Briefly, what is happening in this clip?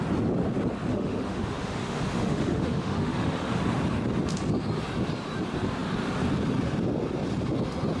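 Road traffic passing close by, a steady stream of cars and buses going past.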